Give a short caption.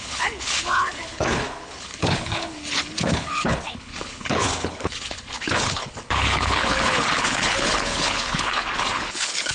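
Dry sticks and branches snapping as they are broken up for campfire kindling: a run of sharp cracks at irregular intervals, with thunks of firewood being set down.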